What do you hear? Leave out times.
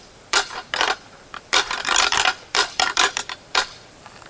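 Pair of deer antlers being rattled together to call in a buck by imitating two bucks fighting: irregular clacking and clicking in quick clusters.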